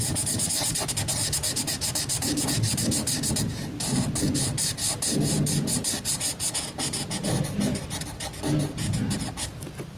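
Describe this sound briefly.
Felt-tip marker scratching on paper in rapid back-and-forth strokes while colouring in a shape.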